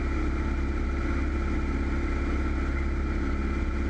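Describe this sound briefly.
Single-engine Cessna's piston engine and propeller droning steadily in cruise flight.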